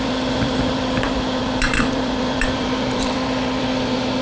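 Small wire cutters snipping the tinned ends of thin receiver wires: a few sharp clicks, the loudest a quick pair just before two seconds in.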